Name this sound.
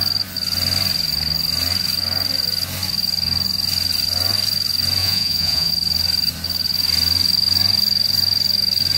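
insect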